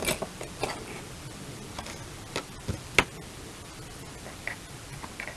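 A scattered series of small clicks and scrapes from a hand tool against the plastic housing and circuit board of a marine chartplotter, as the silicone holding the board in is cut free. The sharpest click falls a little past the middle.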